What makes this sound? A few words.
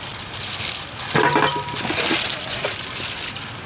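outdoor ambience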